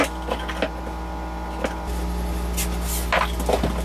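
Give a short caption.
A series of woodworking sounds from separate clips.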